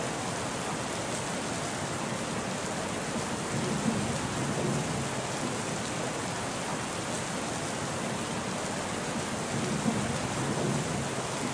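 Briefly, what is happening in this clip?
Steady, even rain hiss.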